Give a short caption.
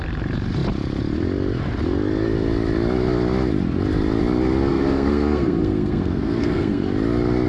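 Pit bike engine, heard close up from the onboard camera, revving up and down again and again as the bike is ridden hard around a muddy motocross track.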